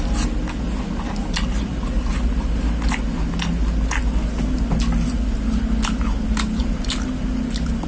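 A person chewing a mouthful of crisp peeled raw apple, with irregular crunches about twice a second.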